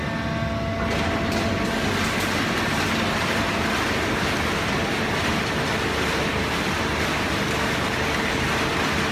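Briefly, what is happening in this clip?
Fully automatic horizontal hydraulic baler running: a steady hum from its motor and hydraulic pump over a continuous mechanical noise.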